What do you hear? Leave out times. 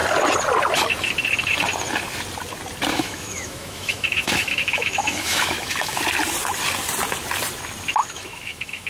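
Feet wading through shallow muddy water, sloshing and splashing irregularly.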